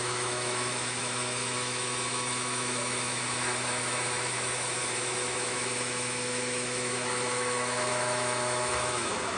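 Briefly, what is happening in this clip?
CNC flatbed cutter running, its oscillating knife tool cutting foam sheet.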